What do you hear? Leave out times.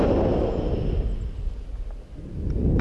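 Wind buffeting an action camera's microphone in tandem paragliding flight.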